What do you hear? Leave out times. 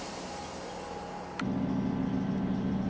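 Steady drone of a diesel multiple-unit train heard from inside the carriage while it runs along, with held low engine tones and running noise.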